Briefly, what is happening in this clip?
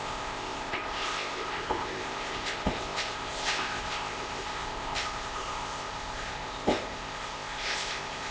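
Orbital sander with a dust-extraction vacuum running, sanding body filler on a car bonnet. A steady mechanical whine carries irregular hissing swishes as the pad is worked back and forth over the panel.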